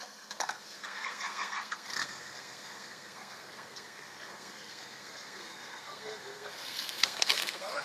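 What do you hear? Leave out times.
An off-road 4x4's engine revving hard in repeated bursts, its pitch rising and falling as it works its way up a steep, leaf-covered slope.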